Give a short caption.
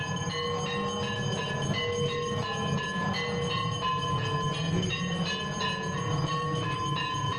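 Temple bells ringing continuously for aarti, several metallic tones held steady without a break over a dense low rumble.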